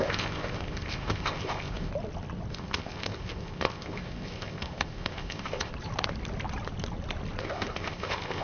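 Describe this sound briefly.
Wood fire burning.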